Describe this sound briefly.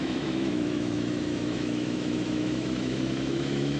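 Honda Monkey's small single-cylinder four-stroke engine running under way, its pitch rising and falling with throttle and gear changes.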